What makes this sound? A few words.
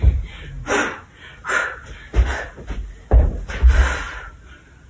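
breathing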